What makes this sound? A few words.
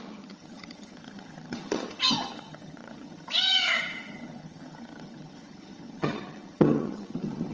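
kitten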